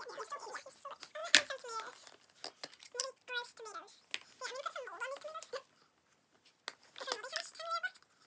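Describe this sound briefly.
A child's high-pitched voice making wordless vocal sounds in short phrases.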